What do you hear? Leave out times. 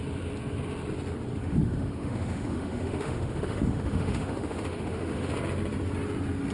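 A motor tender's engine running steadily at low speed, with wind and choppy water noise.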